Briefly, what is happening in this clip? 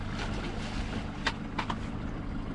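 Wind buffeting the microphone over the low wash of water around a small boat at sea.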